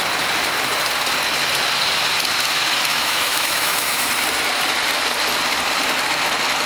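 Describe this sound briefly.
G gauge model train running on the layout: a steady, unbroken rolling noise of wheels on rail and motors, with a faint thin tone above it.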